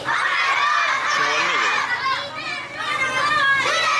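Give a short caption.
A crowd of schoolchildren's voices raised together, calling out in two long loud stretches with a brief lull between.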